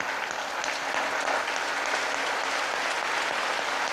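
A seated audience on its feet applauding steadily, with many individual hand claps standing out.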